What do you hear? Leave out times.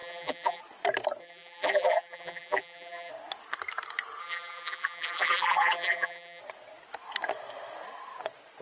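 Water splashing, sloshing and gurgling from swimming strokes.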